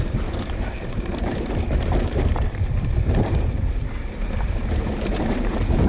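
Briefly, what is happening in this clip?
Pivot Switchblade mountain bike descending a dry dirt trail at speed: tyres rolling and chattering over the ground, with wind buffeting the camera microphone.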